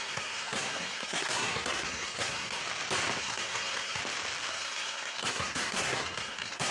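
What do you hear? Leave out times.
Aerial fireworks display: shells bursting in rapid, irregular bangs over a continuous crackle.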